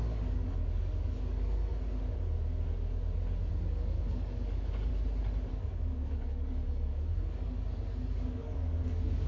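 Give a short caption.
Scania N230UD Enviro 400 double-decker bus under way, heard from the upper deck: its freshly rebuilt five-cylinder diesel engine running with a steady low rumble. Occasional short clicks and knocks sound over it.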